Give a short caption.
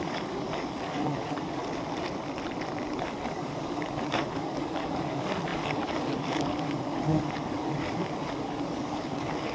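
Wild honeybee colony buzzing in a steady drone as the comb is cut open, with a few scattered light clicks and taps.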